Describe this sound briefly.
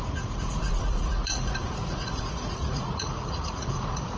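Paintbrush mixing paint in a palette dish: faint scraping and small ticks, with two sharp clinks of the brush against the dish.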